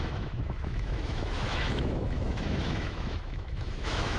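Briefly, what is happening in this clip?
Wind buffeting the camera microphone while riding downhill.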